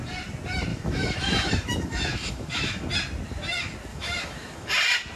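Parrots calling: a run of short, harsh, honking calls, then one loud screech about four and a half seconds in.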